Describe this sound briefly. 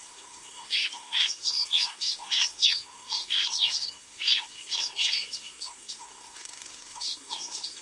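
Birds calling.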